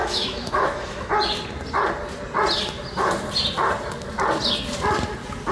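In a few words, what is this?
dog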